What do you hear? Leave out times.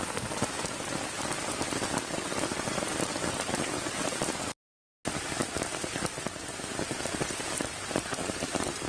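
Steady rain falling on wet grass and puddled ground, a dense even patter.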